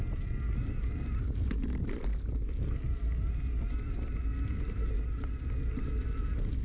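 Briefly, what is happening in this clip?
Mountain bike ride on a dirt trail, heard from the rider's camera: a steady, loud rumble of wind buffeting and tyres running over dirt. A high, steady whine comes and goes several times over it.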